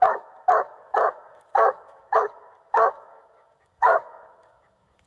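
Treeing Walker Coonhound barking treed: eight sharp barks at about two a second, the last one after a short pause, then quiet near the end. This is treeing barking at the foot of a tree, the sign of a raccoon up the tree.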